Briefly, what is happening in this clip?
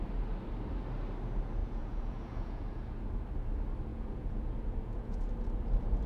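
Road and engine noise inside a moving car's cabin at highway speed: a steady low rumble with a faint constant hum.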